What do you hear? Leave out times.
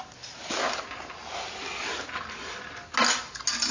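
Hands handling small-engine parts: a run of clicks, knocks and clatter of plastic and metal pieces, with some scraping.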